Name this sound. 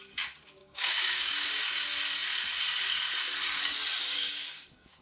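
power tool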